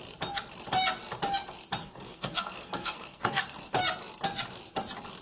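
Hand ratchet turning a nut off the front lower control arm in quick, even strokes, about two a second. Each stroke gives a short high squeak that falls in pitch.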